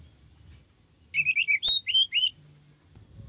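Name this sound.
thrush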